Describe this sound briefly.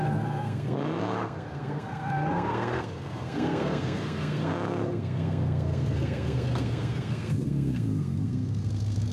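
Chevrolet C4 Corvette V8 exhaust, revving hard with the pitch climbing and dropping again and again as the engine is run up through the gears and let off.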